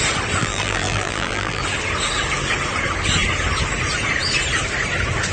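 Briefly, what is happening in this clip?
A large flock of 31-day-old broiler chickens squawking and squealing as they are caught and crated for harvest, with short high-pitched squawks at irregular intervals over a steady low hum.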